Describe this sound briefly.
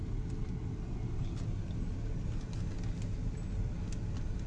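Truck driving along a road, heard from inside the cab: a steady low rumble of engine and road noise.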